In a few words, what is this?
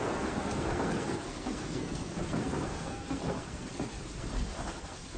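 rain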